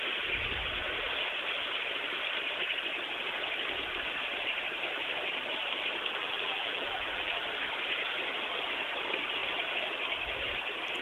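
Ride-on 5-inch gauge battery-electric locomotive running along the track: a steady, even running noise from the chain-driven loco in motion, with a few low thumps.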